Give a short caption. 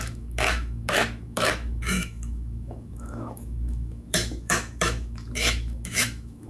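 Close-miked eating: instant noodles and meat being chewed with many wet mouth clicks and smacks in irregular clusters, and a fork clinking and scraping on the tray. A steady low hum runs underneath.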